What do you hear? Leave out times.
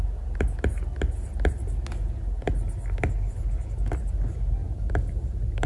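Apple Pencil writing on a paper-like matte screen protector on an iPad Air 3: a dozen or so short scratchy strokes and taps of the nib, which sound like pencil on paper.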